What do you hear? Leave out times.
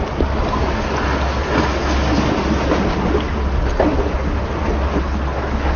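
Wind buffeting the microphone as a steady low rumble, over the constant wash of sea waves against the rocks, with a few faint clicks.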